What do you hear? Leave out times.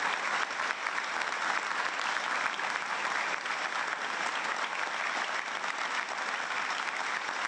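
Steady, sustained applause: many hands clapping densely without a break.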